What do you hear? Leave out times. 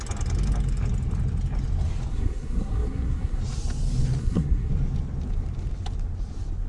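Ford Mustang's engine and road noise heard inside the cabin as the car moves at low speed through a parking lot.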